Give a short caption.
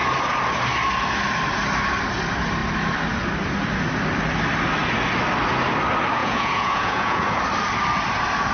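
Heavy highway traffic on a wet road: tyres hissing through standing water and spray, with bus and truck engines running steadily as they pass.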